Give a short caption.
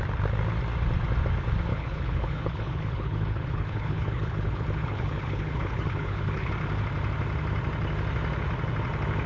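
Massey Ferguson 35 tractor engine running steadily under load while pulling a plough.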